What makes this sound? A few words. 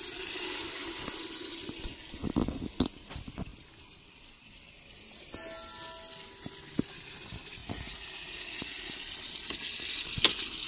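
water tap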